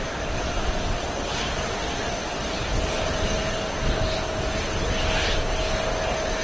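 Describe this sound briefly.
Boeing 737-800's CFM56-7B turbofan engines at takeoff thrust through the takeoff roll and lift-off.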